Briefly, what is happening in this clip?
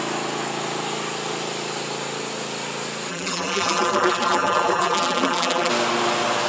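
Lawn mower engine running steadily with a constant hum.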